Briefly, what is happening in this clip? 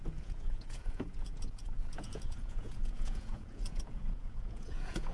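Wind buffeting the microphone: a loud, fluctuating low rumble, with scattered light clicks and knocks through it.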